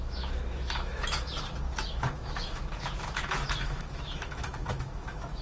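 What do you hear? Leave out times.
Irregular small clicks and metallic rattles of hands working a graphics card loose from its expansion slot inside a desktop PC's steel case, with a few louder knocks. Birds chirp faintly in the background.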